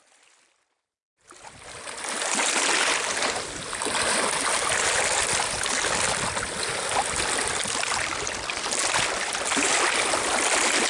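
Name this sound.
waves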